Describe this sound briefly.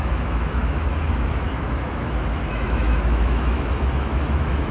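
Dense road traffic of cars and heavy trucks on a multi-lane highway interchange, a steady wash of engine and tyre noise over a deep rumble.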